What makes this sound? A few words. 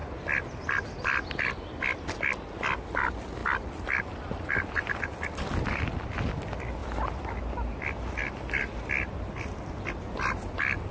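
duck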